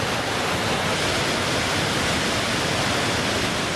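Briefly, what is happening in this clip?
Waterfall on the Cauvery River in flood: a loud, steady rush of water. Its level and tone change abruptly several times as the footage cuts between views.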